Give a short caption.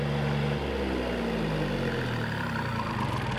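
Cummins Onan 7.5MDKBJ marine diesel generator running at a steady speed.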